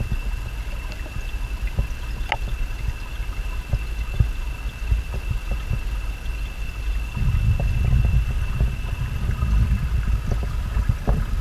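Muffled underwater ambience picked up by a GoPro Hero 3 Black in its waterproof housing, submerged in a garden pond: a low rumble with a faint steady high tone. A single sharp click comes about two seconds in, and the rumble grows louder from about seven seconds in as the camera shifts in the water.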